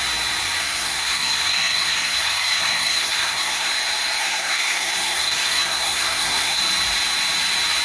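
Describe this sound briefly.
Overhead-arm stone polishing machine running, its spinning pad grinding wet along the top edge of a Takine granite coping slab: a steady grinding hiss with a thin high whine.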